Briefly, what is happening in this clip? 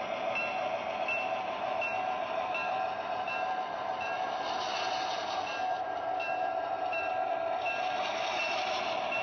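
Onboard sound system of an MTH Premier O-gauge New York Central E8 diesel model running: a steady recorded diesel engine drone.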